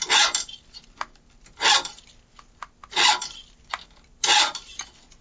metal wires scraping
guitar strings scraping
metal, scrape, scraping, steel, ting, wires